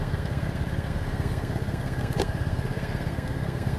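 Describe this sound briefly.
125cc scooter's single-cylinder engine idling steadily.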